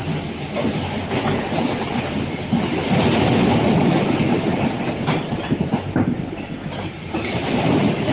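A load of bricks sliding off the raised bed of a tipper truck and clattering onto the pile below: a dense rattle of many bricks knocking together. It starts just after the beginning, is loudest in the middle, eases off a little, then picks up again near the end.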